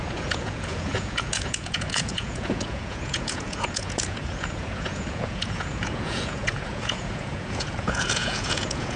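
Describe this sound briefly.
Shell of a cooked shrimp cracking and crackling as it is peeled apart by hand.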